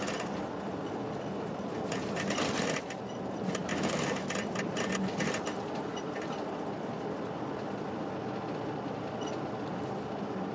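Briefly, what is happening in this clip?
Route bus cruising, heard from inside the cabin.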